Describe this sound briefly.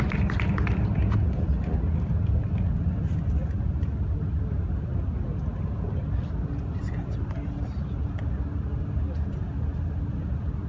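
Outdoor ambience: a steady low rumble throughout, with faint voices and a few faint, scattered clicks.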